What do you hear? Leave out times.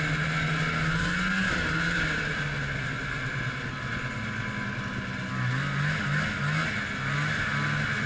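A 1980 Arctic Cat Panther 440 snowmobile's fan-cooled two-stroke twin running under way, heard from the rider's seat.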